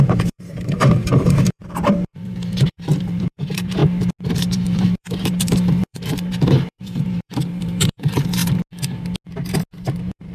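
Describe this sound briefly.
Plastic applesauce cups, drink bottles and squeeze pouches being set into a refrigerator's shelves and door bins: a run of quick clicks, taps and knocks.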